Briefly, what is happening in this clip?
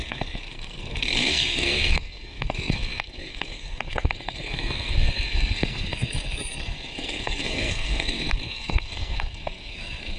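Trials motorcycle engine running at low revs with repeated short throttle blips as the bike picks its way through a slow section. Frequent sharp knocks and clatter come from the bike over the rough ground.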